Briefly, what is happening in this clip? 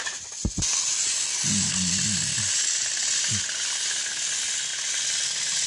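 Battery-powered toy train motors whirring steadily as the coupled engines run along plastic track, with a high-pitched hiss and rattle. A few clicks and brief low knocks come in now and then.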